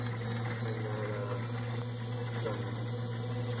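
3D-printed bevel gearbox on a 3D printer running with a steady low hum, its gears lubricated with olive oil and still breaking in.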